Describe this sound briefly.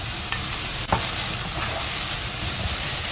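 Chayote shoots stir-frying in a wok with a steady sizzle.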